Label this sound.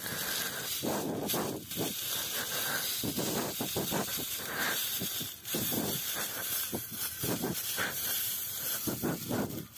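straw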